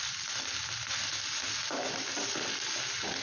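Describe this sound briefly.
Nasi goreng (fried rice) sizzling in a wok over a gas flame, stirred with a spatula, with frequent clacks and scrapes of the spatula against the pan.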